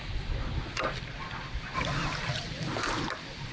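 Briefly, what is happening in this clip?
Sound of fishing from a kayak: wind rumbling on the microphone and water against the hull, with scattered clicks and knocks from handling the rod, baitcasting reel and gear.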